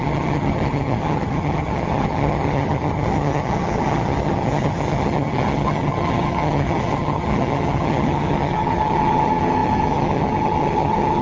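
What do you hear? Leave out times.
Sodi racing kart's engine running hard, heard from onboard the kart, its pitch sagging and climbing gently several times as the driver brakes and accelerates through the corners.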